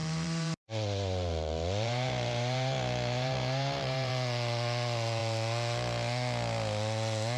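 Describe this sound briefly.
Stihl chainsaw cutting logs, its engine note sagging and recovering again and again as it bites into the wood.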